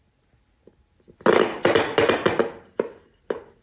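Glass bottle spun by hand on a flat painted board, knocking against it in a quick run of knocks for about a second, then a few single knocks as the spin goes on.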